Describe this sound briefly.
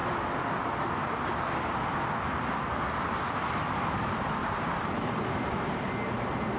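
Steady rushing noise of jet airliner engines, holding at an even level.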